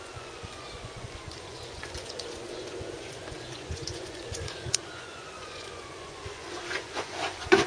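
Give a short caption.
A faint siren wailing slowly up and down, over and over.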